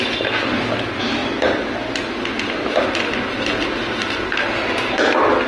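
A few faint, scattered taps and clicks as a small push button and its thin wires are pressed and held against a cardboard boat hull. A short voice sound comes near the end.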